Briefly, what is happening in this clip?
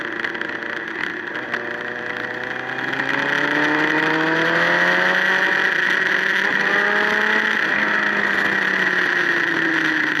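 Motorcycle engine accelerating and easing off through a run of bends, its pitch rising and falling several times, over a steady rush of wind.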